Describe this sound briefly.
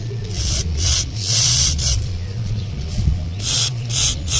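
Aerosol can of WD-40 spraying onto a sticky, rusted hood-lock mechanism in about seven short hissing bursts.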